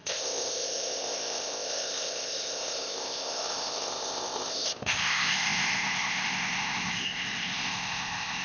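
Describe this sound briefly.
Power drill with a 3/8-inch bit drilling out the ignition lock tumbler of a steering column so it can be removed without a key.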